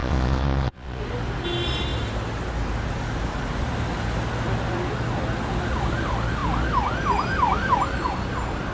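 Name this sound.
siren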